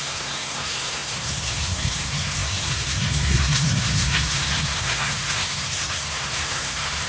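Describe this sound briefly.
Steady rain falling on a yard of concrete and puddles.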